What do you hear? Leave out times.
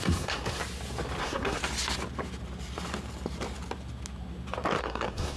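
Hands handling a plastic action figure and its soft plastic cape.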